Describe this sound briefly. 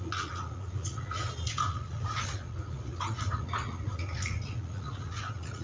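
Someone eating fried chicken and rice by hand: quiet chewing and small wet mouth and finger sounds, heard as irregular soft clicks, over a steady low hum.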